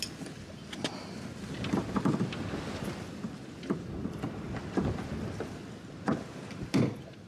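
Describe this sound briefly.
Irregular clicks and knocks of a Fiat 500's exterior door handle being compressed and jiggled loose in the door panel.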